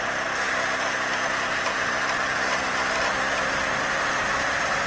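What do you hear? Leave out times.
Moped engine running steadily while riding along a road.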